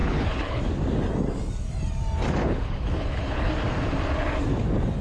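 Wind rushing over the microphone of a rider-mounted camera as a bicycle rolls fast over dirt jumps, with tyre noise on packed dirt. There is a single knock about halfway through.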